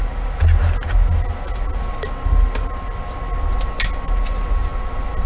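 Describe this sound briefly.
Trading cards and a clear plastic card sleeve being handled on a tabletop: scattered light clicks and taps, with a few soft low knocks.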